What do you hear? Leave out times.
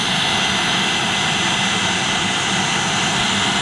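Jet truck's turbine engine running steadily with a high whine over a broad rush of exhaust.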